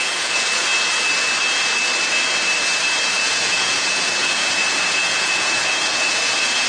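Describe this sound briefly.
O-gauge model trains rolling on three-rail track.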